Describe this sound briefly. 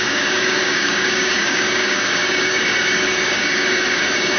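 BlackBoxVac Hurricane vacuum hold-down pump running steadily under load, its vacuum motors giving a loud rushing noise with a steady high whine and a lower hum.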